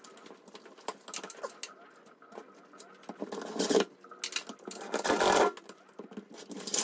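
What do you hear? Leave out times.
Cordless drill driving screws through a plastic smoke alarm mounting base into the ceiling in short bursts.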